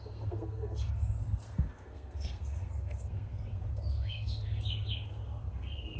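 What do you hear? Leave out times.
Domestic pigeons cooing as they feed.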